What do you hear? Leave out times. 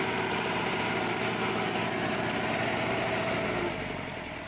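Off-road 4x4's engine running under load as it climbs a steep, muddy track.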